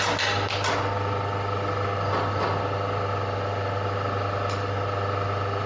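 Air-spring crimping machine running with a steady hum and no crimp in progress. A few light clicks of parts being handled in the die come in the first second.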